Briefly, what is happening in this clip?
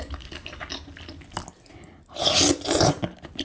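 Close-miked eating sounds: wet chewing, smacking and slurping of creamy Alfredo spaghetti and garlic bread, in irregular bursts with a few louder wet slurps.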